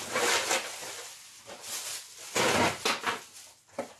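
Rustling and clattering of things being handled at a workbench, in several irregular bursts, the loudest a little past halfway, with a couple of short knocks near the end.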